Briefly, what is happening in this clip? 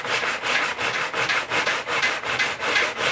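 Hand sanding of a fiberglass boat with a sanding block: a rasping rub in quick back-and-forth strokes.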